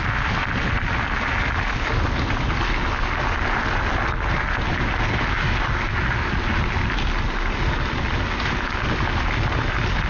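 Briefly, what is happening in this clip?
Wind buffeting the microphone of a camera on a moving bicycle, a steady rumble, with the tyres rolling over a gravel track.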